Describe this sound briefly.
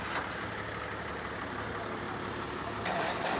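Heavy diesel truck engine idling steadily.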